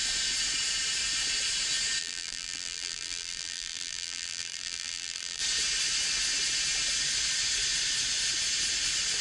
泉源橋, 大溪區承恩路 - On the bridge
Stream sound, Cicada cry, Traffic sound, On the bridge
Daxi District, Taoyuan City, Taiwan, 9 August 2017